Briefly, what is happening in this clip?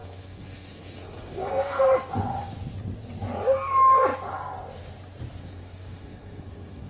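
Shorthorn cattle mooing.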